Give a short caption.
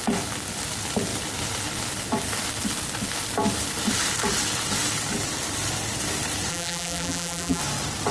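Sorrel leaves and chopped shallot sizzling in oil in a frying pan, a steady hiss with scattered light taps and scrapes of a wooden spatula stirring them against the pan.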